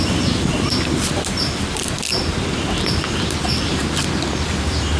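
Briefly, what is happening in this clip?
Rustling and small snaps as moringa leaves are stripped from their stems by hand.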